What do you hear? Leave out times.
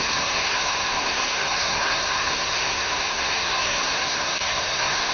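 Steady rush of river water around a paddled canoe, with a couple of faint knocks along the way.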